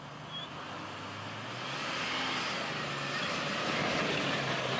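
Jeep Wrangler Rubicon's 4.0-litre inline-six running as the Jeep drives across soft sand, growing louder as it approaches. Sharp knocks and clicks join in from about four seconds in.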